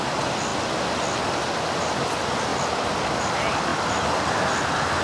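Steady wind and outdoor background noise, with a faint, short high chirp repeating about every two-thirds of a second.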